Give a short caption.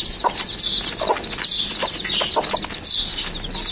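Young chicks peeping: a continual run of short, high chirps, with occasional lower clucks from the mother hen.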